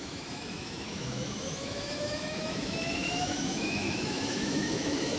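Electric multiple-unit train accelerating past, its traction motors whining in several tones that rise steadily in pitch, over a rumble of wheels that grows louder.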